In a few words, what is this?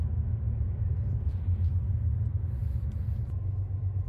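vehicle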